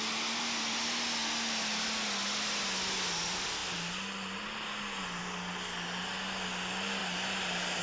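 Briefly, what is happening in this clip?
A Limited Pro Stock pulling tractor's turbocharged diesel engine revs up under load.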